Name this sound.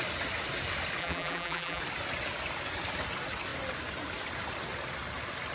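stream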